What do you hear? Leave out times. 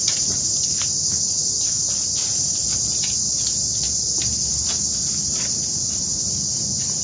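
A steady, high-pitched chorus of insects, unbroken throughout, with a few faint ticks and rustles over it.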